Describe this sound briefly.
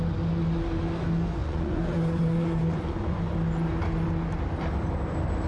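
City street traffic noise: a steady low rumble of passing vehicles.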